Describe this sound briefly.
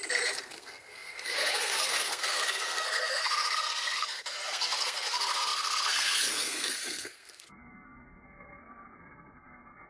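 Electric RC 6x6 mud truck's brushless motor and geartrain whining, rising and falling in pitch with the throttle, over tires grinding in dirt and mud.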